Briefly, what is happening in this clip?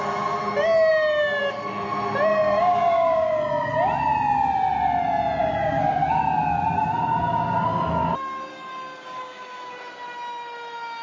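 Fire truck sirens wailing.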